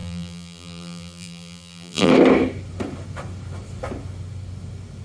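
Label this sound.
knock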